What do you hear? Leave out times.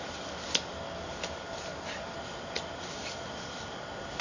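Footsteps climbing a steep slope of dry leaves and twigs: a few sharp, separate crackles and snaps over a steady hiss.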